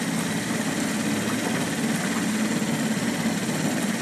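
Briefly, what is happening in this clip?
Small boat's outboard motor running steadily.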